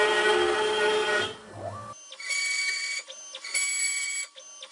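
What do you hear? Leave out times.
Makita trim router on a Shapeoko 5 Pro CNC spinning a 1/4-inch downcut end mill at 18,000 RPM and milling melamine particle board. It runs as a loud, steady whine with the noise and chatter the downcut bit gave at a quarter-inch depth of cut.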